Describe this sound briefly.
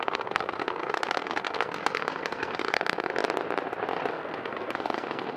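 Falcon 9 rocket's nine Merlin 1D first-stage engines during ascent, heard from a few miles away: a continuous, dense crackling rumble that keeps on through the whole stretch.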